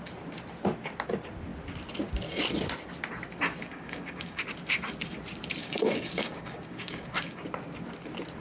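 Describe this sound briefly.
A cat eating shredded meat off a wooden floor and a plate: irregular wet chewing, smacking and lapping clicks.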